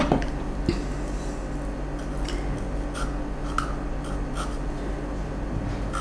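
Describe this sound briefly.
Sharp kitchen knife carving into a raw red bell pepper: small crisp snicks and scrapes as the blade cuts through the pepper wall.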